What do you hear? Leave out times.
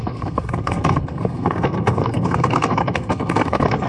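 The casters of a four-wheel furniture dolly rolling over a tiled path, a rapid, irregular clatter of clicks and knocks that grows louder.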